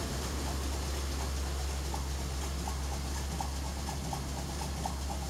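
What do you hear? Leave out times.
Loud, steady din of a ship's engine room, dominated by a deep low hum from the running marine diesel engine and auxiliary machinery.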